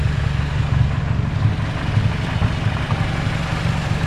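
Car engine idling with a steady low rumble.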